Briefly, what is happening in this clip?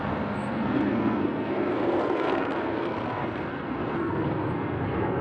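Avro Vulcan bomber's four Rolls-Royce Olympus turbojets: a rising whine as it comes in.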